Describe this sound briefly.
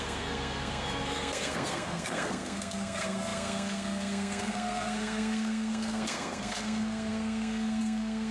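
Gasoline GMC C7500 garbage truck with a Pak-Mor rear-loader body running its hydraulic packer cycle.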